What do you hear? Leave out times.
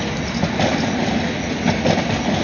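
Electric-hauled passenger train of Intercity coaches running past on the near track: a steady rumble of wheels on rail, with the clickety-clack of wheels over the rail joints.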